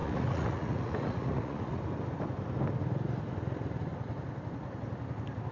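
Yamaha R15 V4 motorcycle's single-cylinder engine running steadily while riding along, with wind rushing over the microphone.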